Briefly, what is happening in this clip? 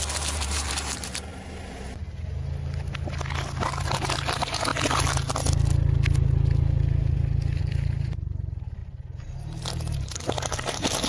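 Car tyre rolling slowly over and crushing objects, with crackling crunches and squelches as plastic packaging and liquid-filled plastic bottles give way, over the car engine's low running hum. It comes in several separate takes that start and stop abruptly.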